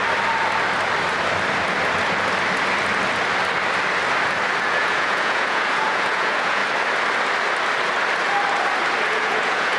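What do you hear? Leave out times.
Large audience applauding steadily and without a break: a long, sustained ovation of many people clapping.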